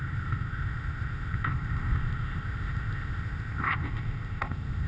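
Snowmobile engine idling with a steady low hum, and a few sharp clicks about one and a half, three and a half and four and a half seconds in.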